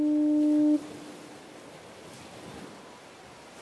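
Foghorn blast: one steady low note with fainter overtones above it, which cuts off sharply about a second in and rings on briefly. After that, only a faint, even rush of background noise.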